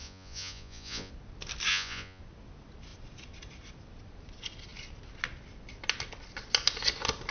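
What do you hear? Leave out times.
Hands unboxing a small accessory: a cardboard box handled and opened, and a folded paper instruction leaflet rustled and unfolded, in scattered bursts of rustling with small clicks.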